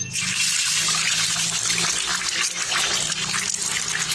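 Raw eggs poured from a steel bowl into hot oil in a large iron kadai, sizzling and crackling loudly the moment they hit, about a third of a second in, and then frying on steadily.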